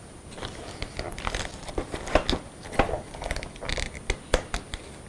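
Plastic shrink-wrap on a small box crinkling and tearing as it is cut open with scissors: a run of faint, irregular crackles and snips.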